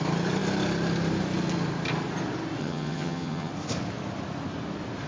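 A small vehicle engine passes close by on the street, loudest in the first couple of seconds and then fading, over steady street noise. There are two sharp clicks, about two and four seconds in.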